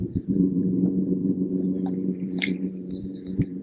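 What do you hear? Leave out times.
Spinning reel being cranked to retrieve a lure.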